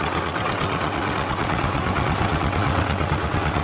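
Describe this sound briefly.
Small wheeled tractor's diesel engine running steadily as the tractor drives across a field, hauling a load of cut branches in its bed.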